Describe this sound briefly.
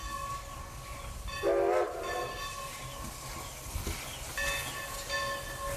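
Steam locomotive whistle blown in the grade-crossing pattern.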